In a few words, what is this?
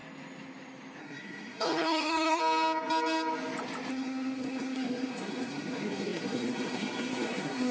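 train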